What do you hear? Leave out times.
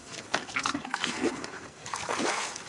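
Water splashing and trickling in irregular spurts.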